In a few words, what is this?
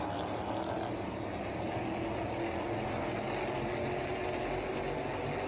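race car engine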